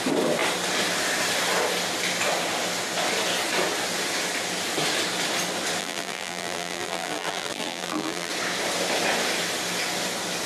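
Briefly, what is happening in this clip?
Lego spinner combat robots clashing: the plastic Lego parts and spinning weapons clatter and knock in a string of sharp hits.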